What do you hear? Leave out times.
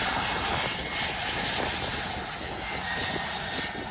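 Airliner engines running loud as the aircraft moves along the runway.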